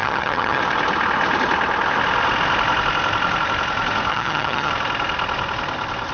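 Safari jeep driving along a dirt track, its engine running steadily under road noise, easing off slightly near the end.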